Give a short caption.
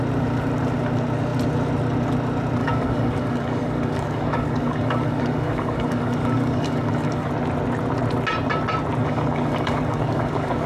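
Pot of curry chicken and potatoes at a hard boil, bubbling steadily over a low hum.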